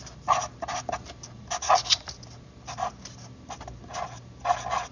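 Marker pen writing on notebook paper: a run of short, faint, irregular strokes.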